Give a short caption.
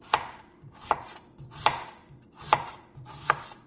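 Chef's knife slicing half an onion on a cutting board.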